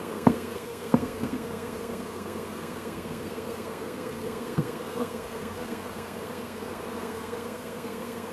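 Many Carniolan honeybees from a newly installed package buzzing, a steady, even hum, with a couple of brief louder sounds about half a second and a second in.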